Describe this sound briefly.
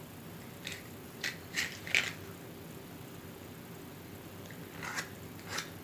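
Wooden match scraped against the striker strip of a matchbox.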